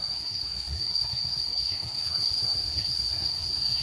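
A steady, high-pitched insect drone, one unbroken tone, over a low rumble.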